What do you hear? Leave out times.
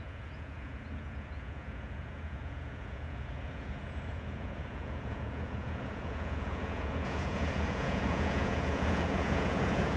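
Ganz-built Árpád railbus running on its diesel engine as it approaches and passes close by.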